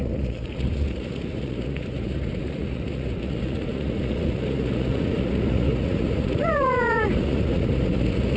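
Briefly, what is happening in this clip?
Steady wind rush on the microphone and the rumble of a dog scooter's tyres rolling fast over a gravel trail.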